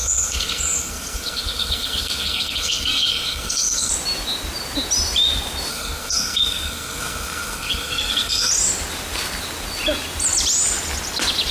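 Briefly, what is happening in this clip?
Wild birds chirping and calling.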